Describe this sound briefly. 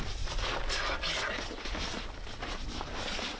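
Heavy tent canvas rustling and crinkling in quick, irregular handling noises as a flap is rolled up by hand, over a steady low rumble.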